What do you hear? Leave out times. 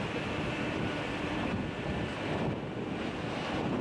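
Strong gusty wind buffeting the microphone in the blustery weather after a typhoon.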